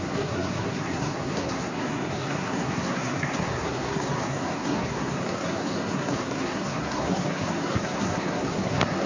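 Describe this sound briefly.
Steady trickling and dripping water with a low hum underneath.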